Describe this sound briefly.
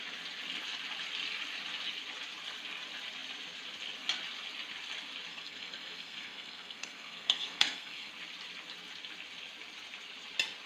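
Chicken pieces sizzling as they shallow-fry in hot oil in a nonstick pan, the sizzle fading slowly.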